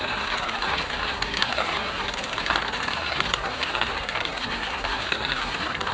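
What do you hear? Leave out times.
Rain on a moving car and its tyres on the wet road, heard from inside the cabin as a steady hiss.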